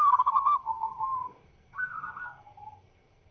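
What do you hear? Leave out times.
Zebra dove (perkutut) cooing.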